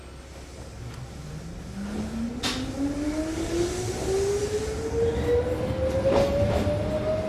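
Mizuma Railway 1000-series electric train pulling away from a station: a motor whine starts about one and a half seconds in and rises steadily in pitch as the train gathers speed. There is a sharp click about two and a half seconds in, and wheels clack over rail joints near the end.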